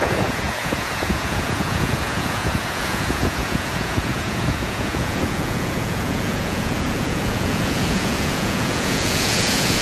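Storm at sea on a ship's bow: strong wind rushing over the microphone mixed with heavy waves and spray breaking against the hull, a steady loud noise that turns hissier near the end.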